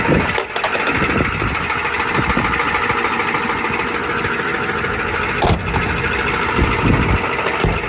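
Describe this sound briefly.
1994 Ford F350's 7.3 IDI turbo-diesel V8 running at idle.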